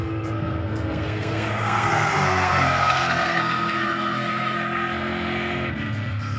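Race cars accelerating hard down a drag strip, the engine note climbing and swelling as they pass close, loudest about two and a half seconds in, then easing as they run on down the track.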